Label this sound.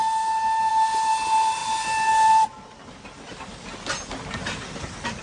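steam whistle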